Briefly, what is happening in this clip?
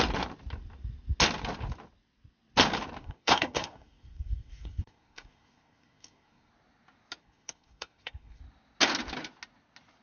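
Bamboo knocking and clattering as it is handled and worked.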